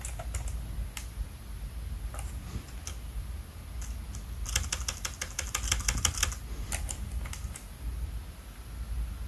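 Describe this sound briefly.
Computer keyboard keys tapped now and then in single sharp clicks.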